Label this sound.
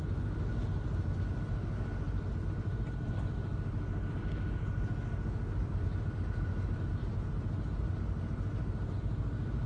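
train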